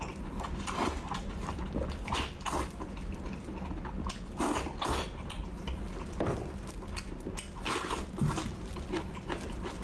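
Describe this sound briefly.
Close-miked eating of sticky, sauce-coated braised pork ribs: wet chewing, lip-smacking and sucking as the meat is gnawed off the bone, with a steady run of irregular sharp clicks and squelches.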